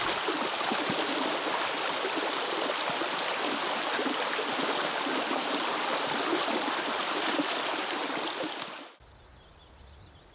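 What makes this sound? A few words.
stream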